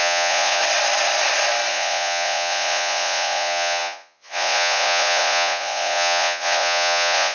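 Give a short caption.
Two small brushed hair-dryer motors spinning small plastic propellers at full power, a very noisy, steady whirring buzz.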